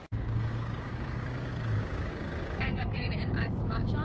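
Steady low rumble of a car heard from inside the cabin, coming in suddenly after a brief moment of quieter shop ambience. A woman's voice starts near the end.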